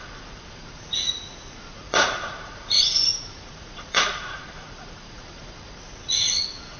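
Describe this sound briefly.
A burning evergreen Christmas tree crackling: about six sharp pops at irregular spacing, with short, high squealing whistles between them.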